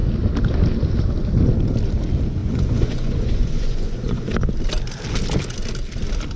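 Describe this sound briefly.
Mountain bike descending a dirt forest trail at speed, heard from a GoPro on the rider: a low rumble of tyres on dirt with frequent rattles and knocks from the bike over rough ground, mixed with wind buffeting the camera's microphone.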